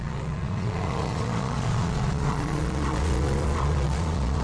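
Audi C7 S7's big-turbo twin-turbo 4.0 V8 under hard acceleration, heard from inside the cabin: the engine note climbs steadily in pitch and breaks off about three and a half seconds in.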